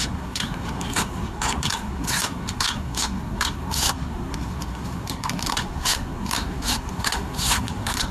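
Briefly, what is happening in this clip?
Small scissors snipping through a sheet of paper.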